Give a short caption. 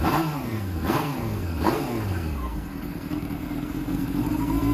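Honda CB400Four inline-four running through a 4-into-2-into-1 full exhaust. It idles.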